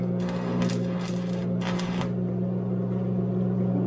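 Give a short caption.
Stick welding a bolt onto another bolt.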